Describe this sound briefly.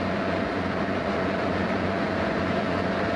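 Sightseeing boat under way, its engine running at a steady cruise: an even drone with a constant hum, mixed with the rush of water along the hull.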